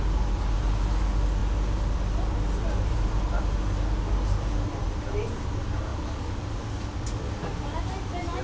railway train
in the public transport
Deutschland, European Union